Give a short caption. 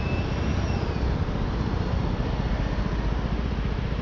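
Enduro motorcycle engine running low and steady under a rumble of wind on the microphone.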